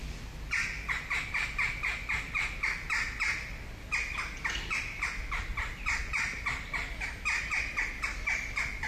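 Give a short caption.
Small birds chirping in the treetops.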